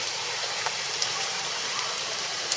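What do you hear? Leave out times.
Steady light rain falling on forest foliage: an even hiss with scattered drops ticking.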